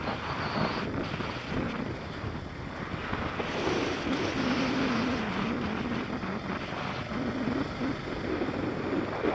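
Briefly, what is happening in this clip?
BMW G650GS single-cylinder engine running under way, its pitch rising and falling with the throttle, under heavy wind noise on the microphone.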